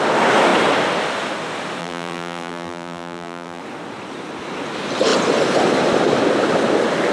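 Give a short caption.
Ocean surf: waves breaking one after another onto the shore, a steady rushing wash that swells with each breaker.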